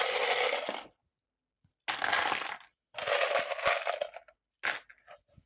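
Small plastic alphabet letters rattling in a clear plastic tub, shaken hard in three bursts. About four and a half seconds in comes a single sharp clatter, followed by a few small clicks, as the letters are tipped out into a tray.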